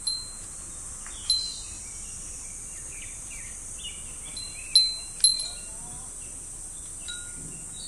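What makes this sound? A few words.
wind chime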